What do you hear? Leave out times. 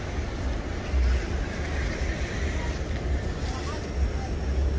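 Busy city street ambience: chatter of passing pedestrians and traffic, over a steady low rumble.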